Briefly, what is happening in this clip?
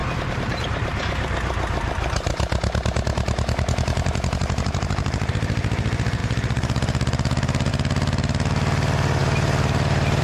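Two-cylinder diesel engine of an Ursus C-335 tractor running steadily under load while pulling a disc harrow.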